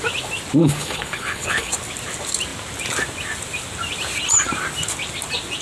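A chicken clucks once, loudly, about half a second in. Faint, short, high chirps of small birds are scattered throughout.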